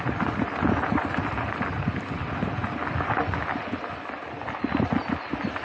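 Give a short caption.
Gravel bike tyres rolling and crunching over a dirt-and-gravel trail, with a steady rumble and irregular knocks and rattles from the bike as it goes over bumps.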